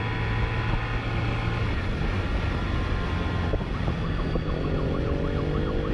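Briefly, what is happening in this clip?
Emergency-vehicle siren sounding in alternating and warbling tones over a car engine that revs up again and again as the vehicle accelerates hard through the gears.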